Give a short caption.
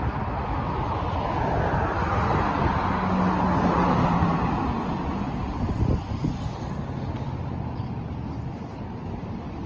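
Steady road traffic on a wide city road: cars and a bus passing.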